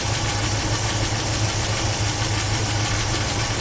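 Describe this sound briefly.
Chevy 350 small-block V8 idling steadily under the open hood, with no revving. This is the engine with the top-end noise under investigation, which the owner thinks sounds like a bad valve rather than lifter ticking, and hopes is only old gas.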